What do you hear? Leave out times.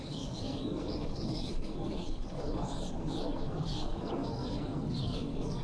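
Many small birds chirping steadily in the background.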